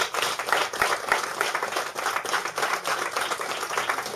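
Audience applauding: a dense run of hand claps that gradually thins.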